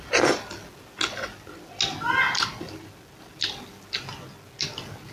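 A person eating rice and curry by hand from a steel plate, with irregular sharp, wet clicks and smacks of mouth and fingers, about eight of them.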